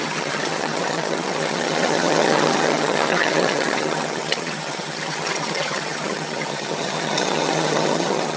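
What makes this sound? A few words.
waves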